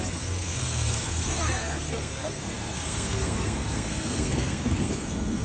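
Heavy rain pouring steadily, with the low rumble of street traffic underneath. Brief voice-like sounds come near the start and again about one and a half seconds in.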